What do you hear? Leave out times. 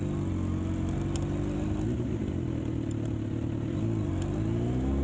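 Motorcycle engine running at low, fairly steady revs, its pitch dipping and rising gently a few times as the bike rolls along.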